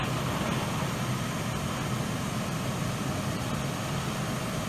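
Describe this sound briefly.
Fire engine's diesel engine running at a steady speed, a low, even hum that does not change.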